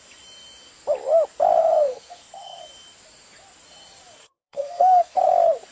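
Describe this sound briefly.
Spotted doves cooing.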